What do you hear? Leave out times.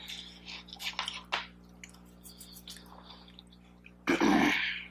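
Soft chewing and crunching of cookies.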